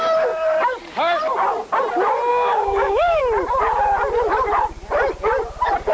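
Several dogs barking, yelping and howling in quick rising-and-falling calls while baying a wild hog. A low electrical buzz comes in about halfway.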